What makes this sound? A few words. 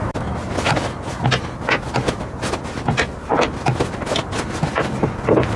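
weights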